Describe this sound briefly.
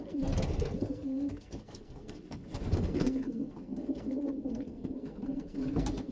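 Domestic pigeons cooing, a low wavering coo that goes on throughout.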